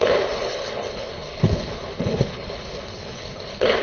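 Fireworks and firecrackers going off: a sharp crack just after the start and another near the end, with duller, deeper booms between them.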